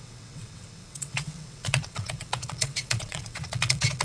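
Typing on a computer keyboard: a quick, irregular run of key clicks starting about a second in, over a low steady hum.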